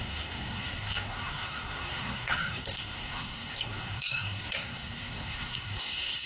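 Metal spoon stirring chicken in a wet spice marinade in a glass bowl, with several sharp clinks of spoon against glass; the loudest, about four seconds in, rings briefly. Near the end a frying pan starts sizzling.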